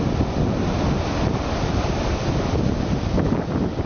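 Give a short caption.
Large ocean surf breaking and rumbling in a continuous roar against a rocky shore.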